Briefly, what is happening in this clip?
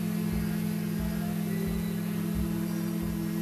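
Multirotor drone's electric motors and propellers running steadily, a constant hum with a hiss above it, picked up by the drone's own onboard camera.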